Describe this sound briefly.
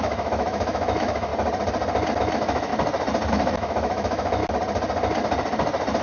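Narrow-gauge steam train running, a steady mechanical rumble with no distinct beats.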